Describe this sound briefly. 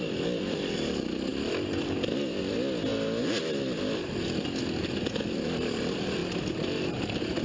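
Dirt bike engine running under the rider, its pitch rising and falling with the throttle as it rides a rough trail.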